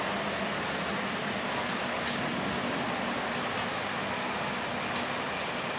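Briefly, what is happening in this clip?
Steady rushing noise during the ride down in an Otis hydraulic glass elevator, the car's running noise blended with the mall's fountain water.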